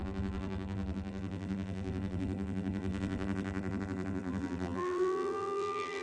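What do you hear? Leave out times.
LMS Stanier Black Five two-cylinder 4-6-0 steam locomotive working a passenger train past at speed, its exhaust beating in a rapid, even rhythm.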